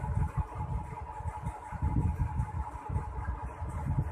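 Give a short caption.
A steady mechanical hum with a constant tone, under an irregular low rumble that rises and falls throughout.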